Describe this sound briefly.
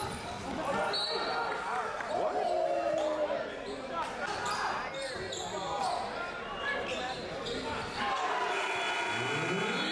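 Basketball being dribbled on a hardwood gym floor during live play, with crowd and player voices echoing around a large gymnasium.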